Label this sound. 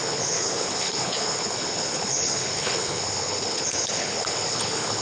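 insects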